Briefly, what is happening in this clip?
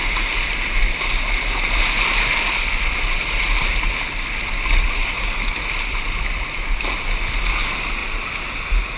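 Whitewater rapids rushing steadily around a kayak, with occasional louder splashes.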